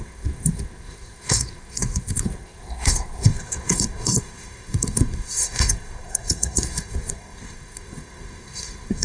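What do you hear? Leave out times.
Typing on a computer keyboard: irregular, scattered keystrokes with short pauses between bursts, a few clacks louder than the rest.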